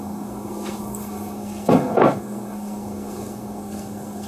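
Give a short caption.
Steady low electrical hum.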